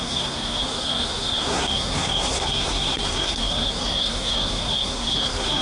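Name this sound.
insect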